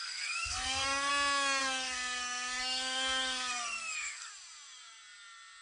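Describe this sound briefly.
Milwaukee M12 cordless rotary tool spinning a sanding drum, its motor whining steadily.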